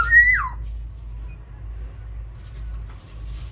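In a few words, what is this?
oriole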